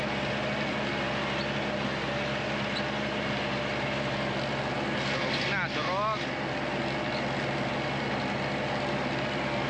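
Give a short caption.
Tractor engine running steadily under load, driving a rear-mounted rotary tiller (rotavator) that churns dry, clodded soil: a constant, even drone.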